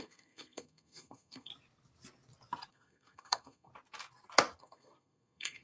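Thin wooden puzzle pieces clicking and tapping as they are picked up and handled, an irregular scatter of light clicks with a sharper knock about four and a half seconds in.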